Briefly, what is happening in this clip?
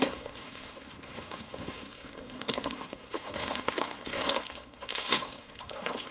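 Log chain links clinking and dry brush crackling as a chain is worked around a log, with scattered sharp clicks.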